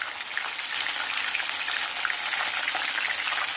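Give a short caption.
A fresh batch of batter-coated ivy gourd slices deep-frying in hot oil in a cast-iron kadai: a steady, loud sizzle full of small crackling pops as the oil bubbles hard around the wet pieces.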